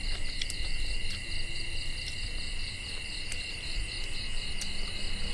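Night insects, crickets, calling steadily: a continuous high ringing tone with a pulsing chirp about four times a second over it, and a few soft clicks.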